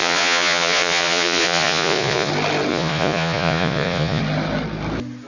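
Racing powerboat's engine running at high speed as the boat tears past, a dense loud rush with a steady engine tone underneath; it cuts off abruptly near the end.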